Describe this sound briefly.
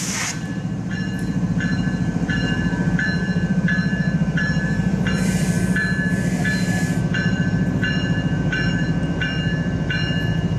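Norfolk Southern diesel locomotive sounding its horn in short blasts.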